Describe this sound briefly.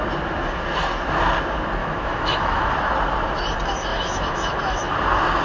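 Engine and road noise heard from inside a car as it pulls away from almost a standstill and speeds up to about 70 km/h. It grows gradually louder as the speed rises.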